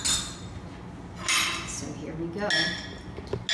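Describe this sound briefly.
Metal spoon clinking against a glass bowl of melted garlic butter sauce.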